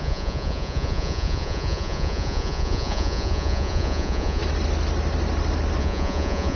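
Steady low rumble of wind buffeting the microphone of a 360 camera held high on a long selfie stick, with a faint steady hum in the second half.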